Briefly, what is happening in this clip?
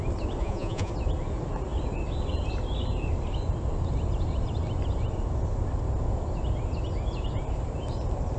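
Birds chirping on and off over a steady low rumble, with a few sharp clicks.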